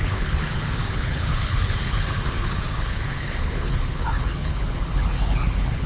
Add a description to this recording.
in the Park, Child, Children's play area, Traffic sound